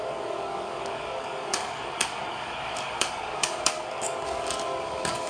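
Movie-trailer soundtrack played off a VHS tape through a CRT television's speaker: sharp clicks and snaps at uneven intervals, about eight in all, over a steady low tone.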